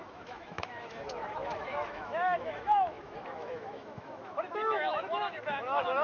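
Several people's voices calling out and talking across an outdoor soccer field, overlapping one another, with a couple of sharp knocks near the start.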